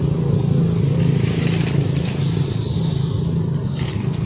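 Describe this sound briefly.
A steady low engine hum, running evenly without revving.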